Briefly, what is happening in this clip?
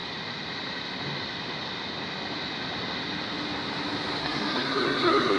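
ÖBB Railjet passenger train passing.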